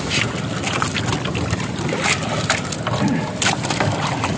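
A monofilament gill net being hauled hand over hand into a wooden outrigger boat: scattered light clicks and taps at irregular intervals as the net and its floats and weights come over the gunwale, with water trickling off the net, over a steady low hum.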